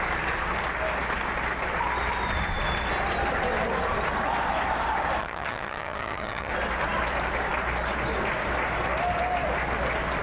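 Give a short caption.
Audience applauding steadily.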